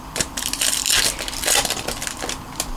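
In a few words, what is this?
foil wrapper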